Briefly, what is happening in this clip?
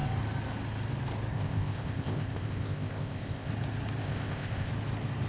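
A steady low mechanical hum, like a motor running, holds an even pitch throughout under a haze of outdoor background noise.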